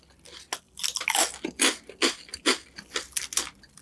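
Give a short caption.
Close-miked crunching and chewing of crisp, ribbed puffed snack sticks, in runs of crackly bites with short pauses between.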